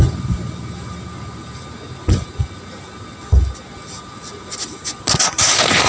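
A sheet of craft paper being folded and creased by hand: a few soft taps of fingers and paper on the table, then a burst of crinkling paper rustle near the end.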